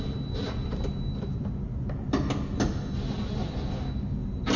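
Cordless drill/driver running a coarse-thread bolt into a mower deck's plastic belt end cover: a few brief clicks and knocks, then one loud short burst near the end.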